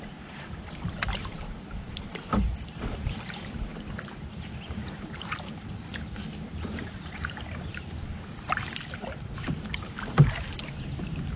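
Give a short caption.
Canoe paddling: soft, irregular splashes and drips of water off the paddle blade, over a low steady rumble.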